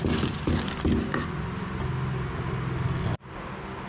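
Wooden spatula stirring and knocking against a plastic container of fish-soaked cotton-ball bait, with several short knocks in the first second and a half, then softer scraping over a faint steady hum. The sound drops away abruptly near the end.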